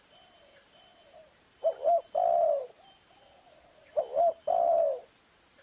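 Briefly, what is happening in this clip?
Spotted dove (Streptopelia chinensis) cooing.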